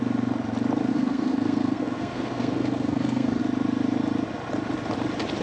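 Yamaha TW200's single-cylinder four-stroke engine running steadily, its note dipping briefly about two seconds in and again around four and a half seconds.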